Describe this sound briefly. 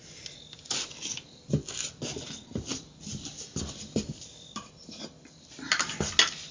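Irregular clinking and clattering knocks, starting after a brief silence.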